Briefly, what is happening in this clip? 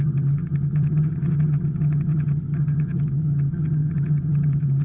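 Small Kawasaki Ninja parallel-twin motorcycle engine running at a steady cruising speed, heard from a camera mounted on the bike.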